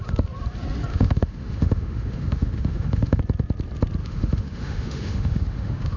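Zero FX electric motorcycle riding over a bumpy dirt trail: a thin, steady high whine from the electric drive over constant rumbling and repeated knocks and rattles from the bike running over rough ground.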